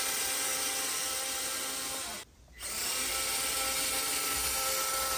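Stock Traxxas Titan 180-size brushed motor and gears of a TRX4M crawler whining steadily at full throttle during a straight-line speed run. The whine breaks off briefly a little before halfway, then starts again and grows slightly louder near the end.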